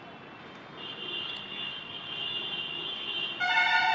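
Vehicle traffic with a steady high whine, then a vehicle horn honks loudly near the end for under a second.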